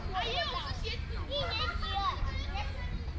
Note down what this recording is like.
Birdsong, in the Park, The weather is very hot, Children and the elderly, Binaural recordings